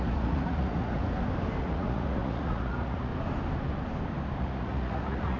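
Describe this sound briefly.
City street traffic ambience: vehicles running along the road as a steady noise bed.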